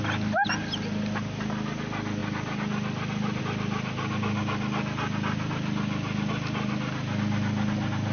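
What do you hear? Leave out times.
A dog panting.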